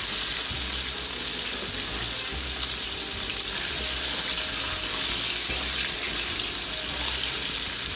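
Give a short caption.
Battered shark cubes deep-frying in hot oil in a pot: a steady, dense sizzle with small crackles throughout.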